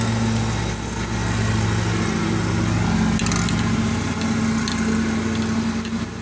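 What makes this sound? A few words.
motor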